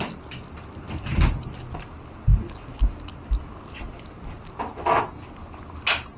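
A dog pushing a plastic treat-dispensing ball around the crate floor to get its kibble out: irregular knocks and thumps, with a few sharp clicks.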